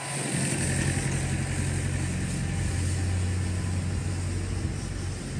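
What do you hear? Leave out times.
City street traffic.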